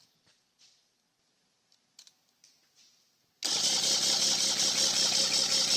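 Starter cranking a Mercury 150 XR6 two-stroke V6 outboard for a compression test, beginning about three seconds in and running on past the end with an even, rapid pulsing. The cylinder under test reads 140 psi, level with the others: even compression.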